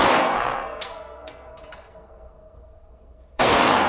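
Two loud 9×19 mm pistol shots from a prototype VZ-15 pistol, about three and a half seconds apart, each ringing out in the range booth. After the first shot, spent brass cases clink and ring on the floor several times.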